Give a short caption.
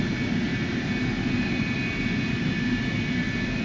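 F-104 Starfighter jets with J79 turbojet engines running on the ground, a steady jet whine with two high tones over a low rumble.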